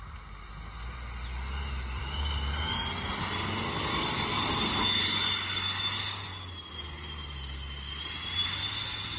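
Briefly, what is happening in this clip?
Tata Safari Dicor's turbo-diesel engine revving hard under load.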